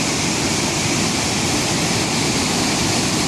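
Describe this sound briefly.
Waterfall cascading down steps of rock: a loud, steady rush of white water that stays even throughout.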